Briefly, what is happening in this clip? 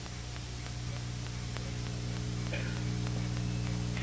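Steady electrical mains hum over a constant hiss, growing slightly louder.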